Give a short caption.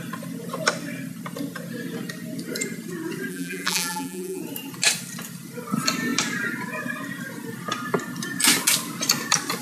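Scattered clicks and taps of a laptop-size RAM module and its plastic pull-tab being handled and pressed into an iMac's memory slot, a tight fit that takes force to seat.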